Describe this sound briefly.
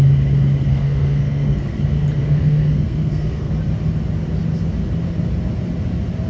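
Saloon noise inside a Class 350 Desiro electric multiple unit.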